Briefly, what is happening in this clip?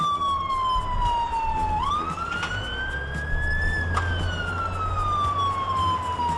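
Fire engine siren sounding on an emergency run.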